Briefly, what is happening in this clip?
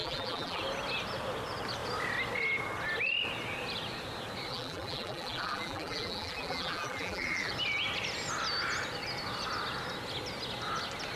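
Songbirds chirping and calling over steady outdoor background noise.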